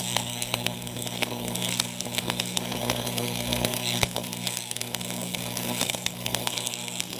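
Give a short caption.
Electric arc welding a steel chain hook onto a skid steer bucket: the arc crackles and sizzles steadily.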